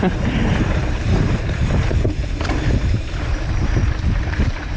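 Wind buffeting the camera's microphone as a mountain bike rolls fast down a dirt trail. Steady low rumble of the tyres and bike on the ground, with a few light knocks.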